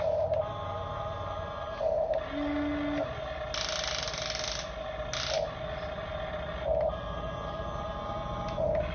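Huina radio-controlled toy excavator's electric gear motors whining as the boom and bucket move, steady in pitch with louder surges every second or two. A short burst of hiss comes about halfway through.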